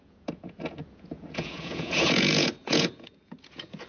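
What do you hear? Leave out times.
Scattered light metal clicks and clinks of a six-point racing harness's mounting hardware being handled and fitted at the base of a bucket seat.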